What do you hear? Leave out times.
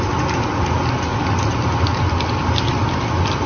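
French bulldog puppies lapping and smacking wet puppy mush from a plastic tray: a continuous run of small, irregular wet clicks, over a steady low hum.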